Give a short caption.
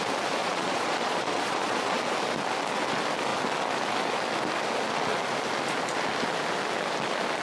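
Heavy rain falling steadily, with water pouring off roofs onto the ground.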